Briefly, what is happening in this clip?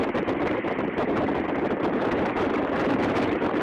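Moving car at night, heard on a phone microphone: a quieter steady hum.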